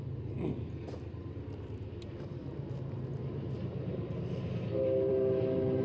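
A steady low hum, then about five seconds in a loud horn starts sounding a held chord of several steady tones.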